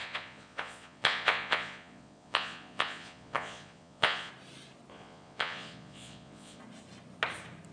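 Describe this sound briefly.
Handwriting.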